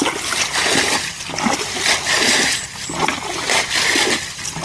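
Water splashing as a plastic bucket is dipped into a shallow muddy ditch and the water flung out, bailing the ditch: an irregular run of splashes, about one or two a second.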